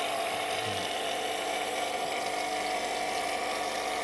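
An AP-JC 8570 electric high-pressure washer, its 700-watt induction motor and pump running at a steady pitch.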